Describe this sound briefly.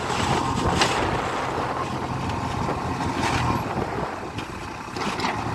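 JCB 3DX backhoe loader's diesel engine running steadily while the backhoe works crushed stone, with scattered knocks and clatters of stone and steel bucket.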